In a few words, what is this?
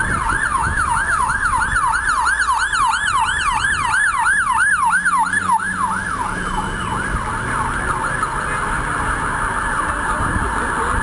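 ambulance siren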